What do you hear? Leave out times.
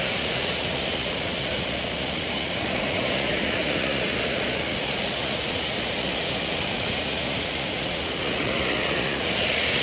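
Steady rushing of a creek below: an even noise that runs on without a break.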